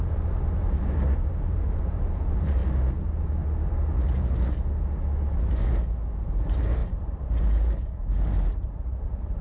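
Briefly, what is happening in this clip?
The 36 hp air-cooled flat-four engine of a 1954 VW Beetle running steadily under way, a deep even rumble.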